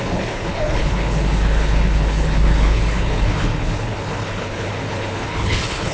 Martin Buber St, Jerusalem - Elevator at Bezalel Academy of Arts and Design
An elevator at Bezalel Academy of Arts and Design.
Stops 3rd floor to 8th floor/
25 March 2019, 15:45